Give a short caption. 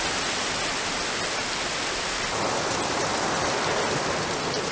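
Heavy rain pouring down.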